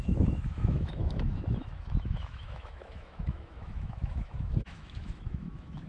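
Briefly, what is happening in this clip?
Wind buffeting an action camera's microphone in an uneven, gusting low rumble, with small waves lapping at a shingle shore.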